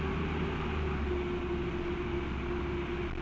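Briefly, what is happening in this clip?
Cummins ISBe four-cylinder diesel of an Agrale MT12.0 LE midibus running steadily, with the engine-driven radiator fan engaged and a steady tone over a low drone. The fan is engaged because the engine runs hot, as these Cummins-engined buses were known to do.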